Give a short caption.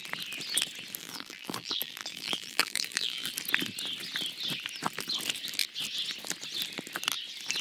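Birdsong: a chorus of small birds chirping and twittering continuously, with many small clicks scattered through it.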